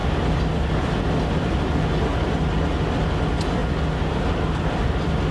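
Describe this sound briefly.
Diesel locomotive engine idling steadily, a constant low drone with a held hum.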